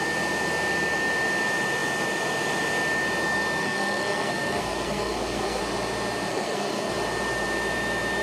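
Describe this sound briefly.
Leaf blower running at full speed, a steady high whine over rushing air, as it blows air through a bladeless-fan ring to spin up a fire tornado.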